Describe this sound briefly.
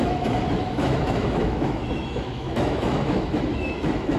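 Electric passenger train running through the station on the far track, its wheels clicking over rail joints with some wheel squeal.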